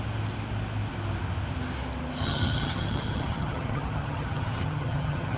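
Low, steady drone of motor-vehicle engines in nearby street traffic, dropping to a deeper hum about four seconds in, with a brief high-pitched sound about two and a half seconds in.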